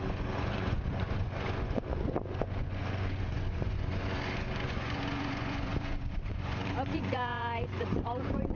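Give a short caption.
Stiga walk-behind lawn mower's engine running steadily while mowing grass, with wind buffeting the microphone.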